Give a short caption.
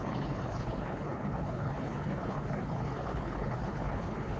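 Steady low hum and hiss of room noise, unchanging throughout, with no distinct knocks or clicks.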